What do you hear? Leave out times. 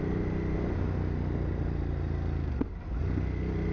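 Ducati Hypermotard 950's V-twin engine running on the road through its aftermarket exhaust, the engine note shifting in pitch.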